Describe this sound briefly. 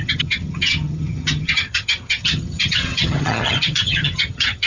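A flock of zebra finches calling: a rapid run of short, high chirps.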